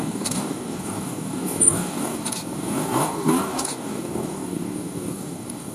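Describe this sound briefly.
Trials motorcycle engines revving in short, quick blips, the pitch sweeping up and down as riders work the throttle through an obstacle section, mixed with repeated single-lens-reflex camera shutter clicks.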